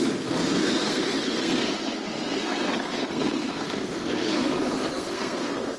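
Wind rushing over the microphone while moving downhill on a groomed ski slope, mixed with the hiss and scrape of edges sliding over packed snow; a loud, steady rush that wavers but never stops.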